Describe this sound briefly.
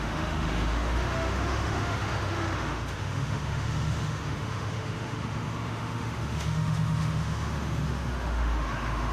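Case IH Farmall 55A compact tractor's diesel engine running while the tractor moves and works its front loader. The engine speed rises and falls.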